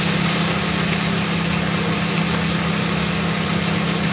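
Kitchen range hood fan running with a steady low hum, over the faint sizzle of ginger pork and its sauce reducing in a frying pan.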